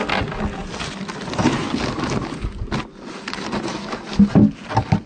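Beehive boxes and their cover sheet being handled: rustling and scraping, with a sharp knock about three-quarters of the way in and another shortly before the end.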